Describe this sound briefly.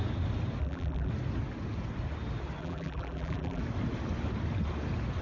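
Swollen floodwater rushing past in a steady, even roar of noise.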